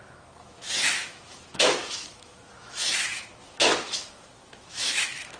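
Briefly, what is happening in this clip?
Scoopfuls of grain feed being dug out of a sack and poured into plastic buckets.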